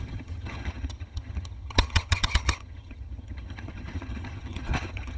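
Low buffeting and thumps from wind and footsteps on a body-worn camera moving through dry grass, with a quick run of sharp clicks about two seconds in.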